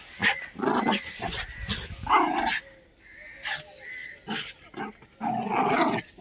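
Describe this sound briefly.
Two Indian Spitz dogs play-fighting, growling in many short, irregular bursts.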